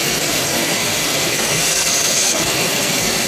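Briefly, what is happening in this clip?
Steady rushing machinery noise in a workshop, with louder bursts of high hissing several times.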